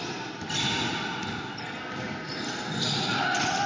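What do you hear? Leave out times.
Basketball game sounds on a hardwood court: the ball bouncing a few times amid indistinct players' calls and spectators' chatter.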